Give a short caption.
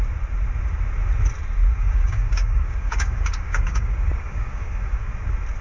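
Boeing 737 flight-deck noise while the airliner taxis: a steady low rumble.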